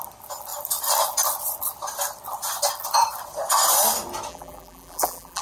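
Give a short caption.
Knife and utensils scraping and clinking against dishes in irregular strokes as a fish is cut up and its meat taken off the bone.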